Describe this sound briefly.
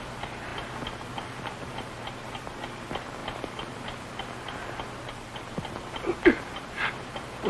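Steady, even ticking of a film time bomb counting down, over a low steady hum.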